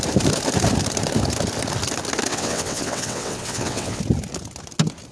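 Racing pigeons beating their wings as they burst out of a transport basket: a dense flurry of flapping that thins out about four seconds in, followed by a couple of knocks near the end.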